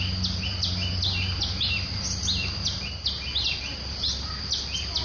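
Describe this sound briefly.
Forest ambience.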